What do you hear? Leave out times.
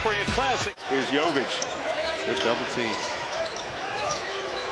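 Basketball dribbling on a hardwood arena court, heard through the game broadcast, under arena crowd noise and faint commentary.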